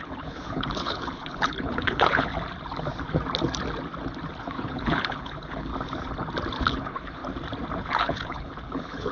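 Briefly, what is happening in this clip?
Kayak and canoe paddles dipping into river water, with irregular splashes and drips from the strokes.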